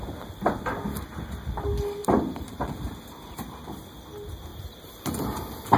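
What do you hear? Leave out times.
Horses' hooves clunking on the floor of a stock trailer as the horses step up into it one after another: a string of separate knocks.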